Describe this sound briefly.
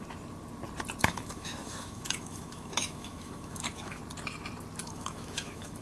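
People eating with metal spoons: chewing, with scattered sharp clicks and clinks of spoons against the dishes, over a faint steady hum.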